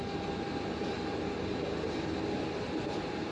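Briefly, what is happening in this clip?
Streetcar running along its track: a steady running noise with a few short clicks along the way.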